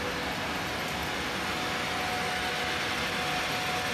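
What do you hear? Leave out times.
Steady machinery noise of a PVC wire-coating line, with wire extruders and coiling machines running.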